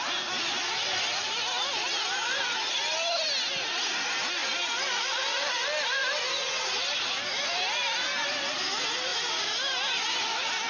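Several 1/8-scale nitro RC buggies' small two-stroke glow engines running at once. Their high-pitched whine rises and falls constantly as the throttles open and close.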